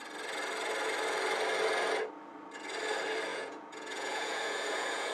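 A lathe gouge cutting a spinning wooden handle blank, a steady hissing, shaving noise. It breaks off twice, for about half a second just after two seconds in and again briefly near four seconds, as the tool lifts off the wood.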